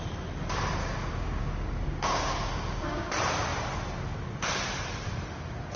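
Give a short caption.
Badminton rackets hitting a shuttlecock back and forth in a rally.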